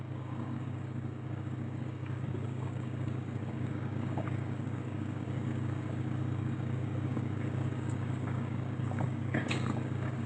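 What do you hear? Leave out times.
Steady low hum of room background noise.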